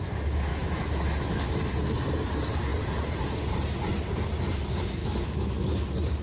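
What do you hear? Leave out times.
Freight train cars rolling past with a steady low rumble.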